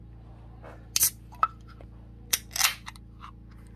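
A few sharp clicks and short bursts of rustling noise, clustered in the middle second or two, over a steady low electrical hum.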